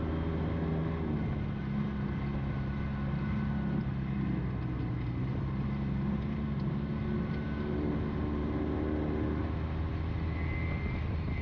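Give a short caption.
Off-road side-by-side's engine running while riding.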